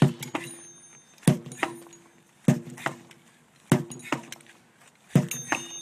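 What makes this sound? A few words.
sledgehammer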